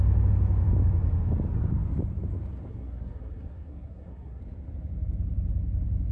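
Cab interior of a 1990 Chevrolet Silverado K2500 pickup with its 350 TBI V8: a low engine-and-road rumble that dies down over the first three seconds as the truck slows to a stop, stays quieter for a couple of seconds, then picks up again about five seconds in.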